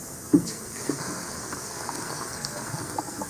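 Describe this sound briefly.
Canoe paddle strokes in calm water: swishing and splashing as the blade is worked, with a few sharp knocks.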